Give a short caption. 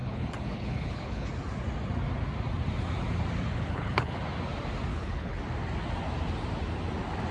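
Steady street traffic noise.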